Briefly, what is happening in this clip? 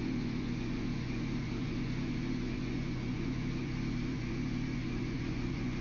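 Triumph race motorcycle's engine running steadily on its first start after assembly.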